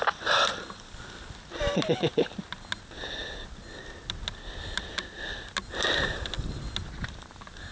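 A person breathing hard and sniffing close to the microphone, with a short run of loud, voiced breaths about one and a half seconds in. Light clicks and rustles come from the paraglider's lines and risers being handled.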